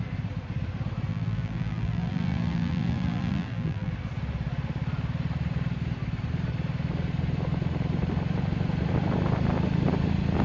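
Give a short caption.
Car engine drone and road noise heard from inside a moving car, a steady low hum.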